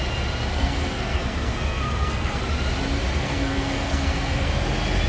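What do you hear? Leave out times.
Scania Citywide II LF CNG city bus under way, heard from inside the passenger cabin: a loud low engine and road rumble that swells and eases as the bus speeds up and slows. Over it a drivetrain whine glides up and down in pitch.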